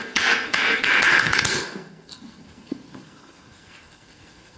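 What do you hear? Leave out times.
Hands working the hair and scalp in a head massage.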